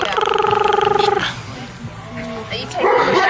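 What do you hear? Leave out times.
Small puppy tugging on a toy, giving two short high barks.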